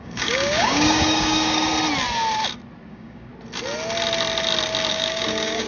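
A small handheld power tool run twice, about two seconds each time: the motor whine climbs as it spins up, holds steady while it works, and drops as it is released.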